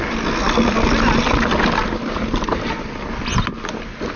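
Mountain bike rolling fast over a dry, rocky dirt trail: the tyres crunch on loose stones and the bike rattles over the bumps, with one sharp knock about three and a half seconds in.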